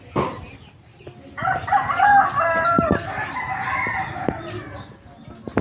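A rooster crowing once, one long call of about three seconds that begins a little over a second in. A few sharp clicks fall during and after it.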